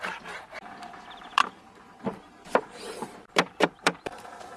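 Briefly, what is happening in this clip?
Kitchen knife chopping tomatoes on a wooden cutting board.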